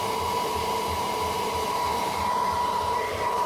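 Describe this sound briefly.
Handheld hot-air blower (hair-dryer type) running steadily: rushing air with a high motor whine, blowing on the phone's back glass to soften the adhesive so the glass can be lifted.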